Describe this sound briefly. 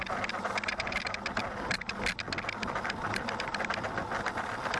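Electric dirt bike ridden over a rough, rocky trail: continuous tyre and drivetrain noise with steady rattling from the bike's body and fender.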